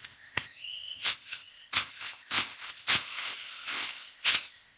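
Koret weeding blade hacking and scraping through grass and weeds into the soil, a rustling chop about one and a half times a second. The blade is not yet sharpened.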